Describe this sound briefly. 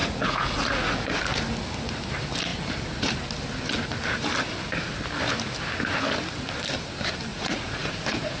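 Hands mixing and kneading lavash bread dough in a plastic bowl, giving irregular soft clicks, squishes and taps against the plastic.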